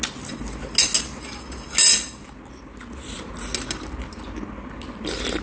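Metal chopsticks and a spoon clinking and scraping against a ceramic bowl. There are two sharp clinks about a second and one and a half seconds in, the second the loudest, and more clatter near the end.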